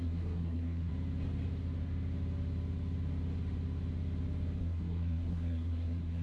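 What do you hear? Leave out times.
Heard from inside a KiHa 40 diesel railcar: the diesel engine runs steadily under power with a deep, even hum.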